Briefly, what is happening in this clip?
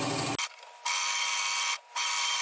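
Electric sewing machine stitching steadily through thick layers of shirt fabric.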